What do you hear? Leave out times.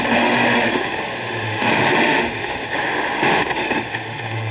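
Philco-Ford Transglobe multiband radio playing through its speaker on the SW2 shortwave band.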